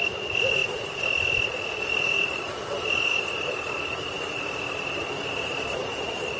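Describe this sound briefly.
Crickets chirping in a steady, high-pitched, pulsing trill.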